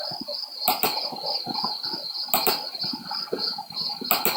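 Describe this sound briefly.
Computer mouse clicks.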